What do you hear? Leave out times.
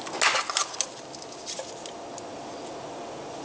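Small plastic clicks and handling noises as a pick pries up the red locking tabs and gloved fingers unplug fuel injector electrical connectors.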